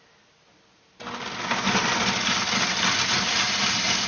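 Countertop blender switched on about a second in, spinning up and then running steadily as it grinds Oreo cookies.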